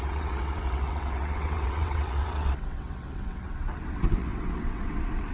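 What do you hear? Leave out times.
Heavy farm engines running steadily at a silage pit.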